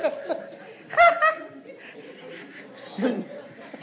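A few people laughing and chuckling, with a loud burst of laughter about a second in and another, quieter, about three seconds in.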